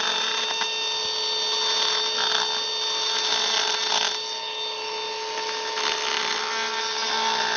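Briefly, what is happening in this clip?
Handheld die grinder running at a steady high whine, its small bit grinding the inside of a steel rivet header's depression to smooth a sharp lip, with a rasp that comes and goes as the bit bears on the steel.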